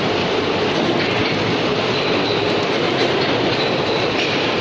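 Welding arc of a six-axis pipe-welding robot, a steady, unbroken crackling hiss as the robot lays a continuous weld.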